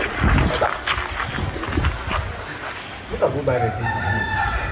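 A rooster crowing once, one long call that starts about three and a half seconds in and is still going at the end. Before it, a single sharp knock about half a second in.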